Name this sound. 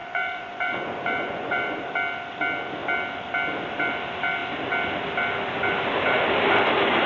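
freight train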